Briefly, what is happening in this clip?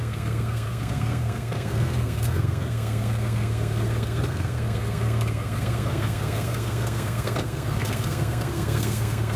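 Side-by-side off-road vehicle's engine running steadily at low speed on a rocky trail.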